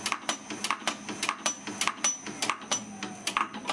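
Eminence 6K commercial bullet sizer running, its punch cycling projectiles through the sizing die with a rapid, regular clicking and clacking over a steady high whine. The clicking pauses briefly near the end.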